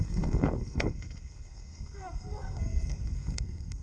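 Storm wind buffeting the camera microphone in a heavy low rumble, with the hiss of a snowboard gliding over snow being pulled by dogs. About halfway through a voice calls out in the distance, and two sharp clicks come near the end.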